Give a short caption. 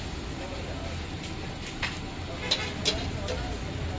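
Metal knife and spatula scraping and tapping on a large flat iron griddle, with scattered sharp clinks, over a light sizzle and a steady low rumble.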